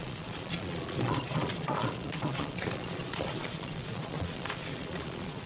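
Microfibre cloth wiping a glass gas hob, with soft rubbing and scattered light clicks and taps as the hand and cloth knock against the glass and burner parts.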